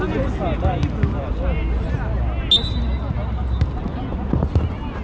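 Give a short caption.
Small-sided football on artificial turf.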